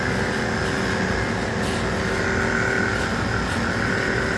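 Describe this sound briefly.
Steady background hum and hiss of a room, with a faint constant tone and no distinct events.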